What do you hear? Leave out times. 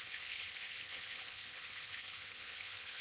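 Grated carrots sizzling steadily in hot desi ghee in a kadhai, a high, even hiss as they start to fry.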